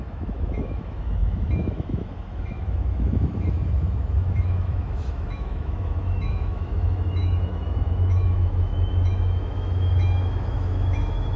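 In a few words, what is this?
diesel locomotive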